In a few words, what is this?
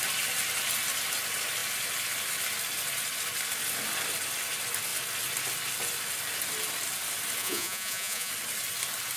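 frying pan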